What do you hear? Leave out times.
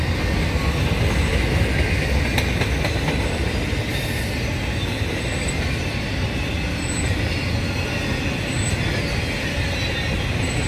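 Union Pacific double-stack intermodal freight train rolling past: a steady rumble of wheels on rail, with a thin, wavering high squeal of wheels running through it.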